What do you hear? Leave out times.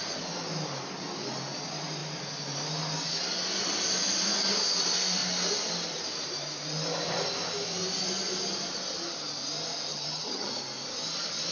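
Model railway locomotives running on the layout under analogue (non-digital) control: their small electric motors and gears whine steadily.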